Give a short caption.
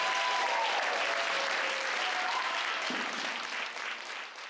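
Audience applauding, with a few voices whooping and cheering over the clapping.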